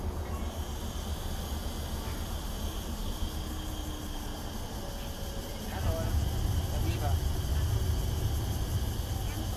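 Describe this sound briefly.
Cabin noise of a coach bus running at highway speed.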